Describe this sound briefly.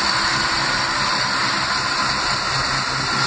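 Class 170 Turbostar diesel multiple unit's underfloor diesel engines running as the train pulls away from the platform: a steady low engine note under a constant hiss.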